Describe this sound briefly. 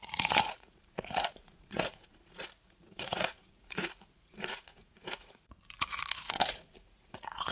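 Someone biting into and chewing a canelé, its crisp caramelized crust crunching in a steady rhythm of chews.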